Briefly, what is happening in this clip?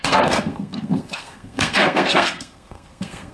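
Shiba Inu sniffing and pawing at a person's closed fists resting on a box, nosing out which hand hides a treat, heard as a few short scuffling, snuffling noises.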